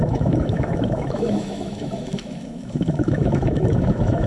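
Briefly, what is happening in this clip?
A scuba diver breathing through a regulator, heard through a GoPro's underwater housing. Each breath is a short hiss on the inhale.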